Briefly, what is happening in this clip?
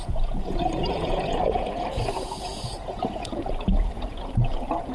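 Scuba diver breathing through a regulator, heard through an underwater camera housing.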